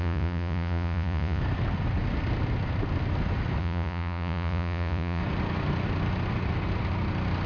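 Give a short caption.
Predator 420cc single-cylinder engine of a longtail mud motor running steadily at speed.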